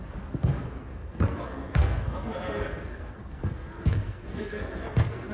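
A football thudding six times at irregular intervals as it is kicked and strikes the wooden perimeter boards of an indoor turf pitch. Each thud is sharp and echoes briefly in the large hall.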